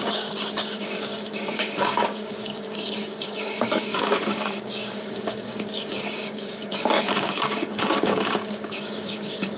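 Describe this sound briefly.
Dishes being washed by hand in a stainless steel sink: a tap runs steadily onto a soapy stainless bowl, with frequent clinks and knocks of plastic containers and dishes against the steel.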